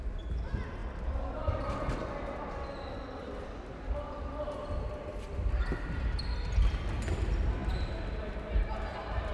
SIbeliova Praha, Česká republika - Floorball Match
321 teams from 14 countries take part in the 10th International Youth Floorball Tournament, the Prague Games 2013. The youth match at the Tatran Sport Center in Stresovice.